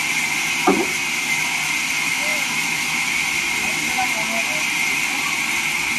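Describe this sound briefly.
Vertical band sawmill running steadily with a high, even hiss. A few sharp wooden knocks come at intervals as timber slabs and planks are handled and dropped.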